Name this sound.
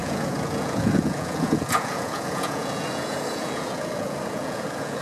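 traffic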